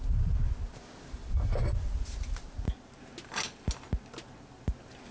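Soft muffled handling and rustling sounds, then a series of light, separate taps as handfuls of soybean sprouts are dropped into a frying pan.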